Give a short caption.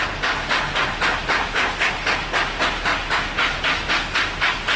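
Baldwin-built NSW 59 class 2-8-2 steam locomotive 5910 working a train.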